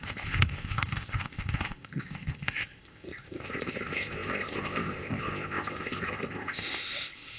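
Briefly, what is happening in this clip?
Scuba breathing through a regulator heard underwater: short hissing inhalations alternate with longer stretches of exhaled bubbles.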